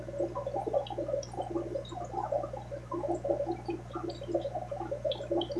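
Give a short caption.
Aquarium water bubbling and gurgling steadily, with small pops, over a low steady hum.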